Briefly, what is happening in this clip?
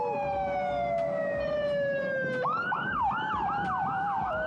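Emergency vehicle siren passing on a city street: a long wail falling slowly in pitch.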